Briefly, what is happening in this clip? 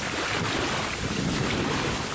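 Gusty wind buffeting the microphone, with choppy water lapping at the reedy bank.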